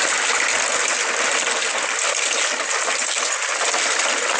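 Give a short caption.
A string of plastic toy vehicles towed over rough asphalt: their small plastic wheels roll with a steady gritty rattle full of small clicks.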